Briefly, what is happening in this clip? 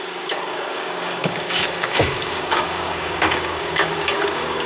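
Hand tools clinking and knocking on metal in scattered bursts while the MerCruiser 120 engine is unbolted in the boat's engine bay, over a steady hum.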